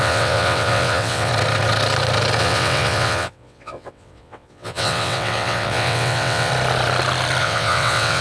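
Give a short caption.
Scroll saw running steadily, its reciprocating blade cutting through wood, with a steady motor hum under the rasp of the cut.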